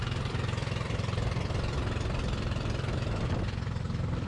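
Engine of a motorized outrigger fishing boat (bangka) running steadily under way, a low drone mixed with the rush of water from the wake.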